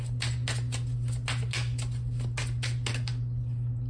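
A tarot deck being shuffled by hand: a quick, irregular run of card slaps and clicks that stops about three seconds in, over a steady low hum.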